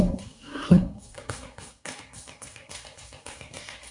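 A deck of oracle cards being handled: three sharp taps of the deck in the first second, then faint quick clicks of the cards being worked through the hands.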